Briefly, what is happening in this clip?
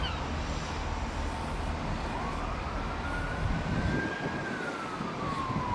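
Steady low rumble of an idling train.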